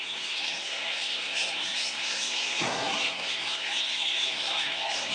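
A flock of budgerigars chattering and chirping continuously in a dense, high twitter. A brief rushing noise comes about two and a half seconds in.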